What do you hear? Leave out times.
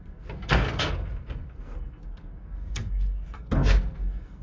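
Wooden boards being pried and pulled loose from a timber frame by hand during demolition: a series of sharp wooden knocks and cracks.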